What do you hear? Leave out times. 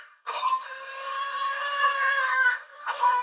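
French bulldog howling in three long, steady howls.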